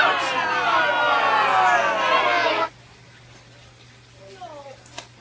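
Several children yelling and shrieking at once for about three seconds, then stopping abruptly, with faint voices after.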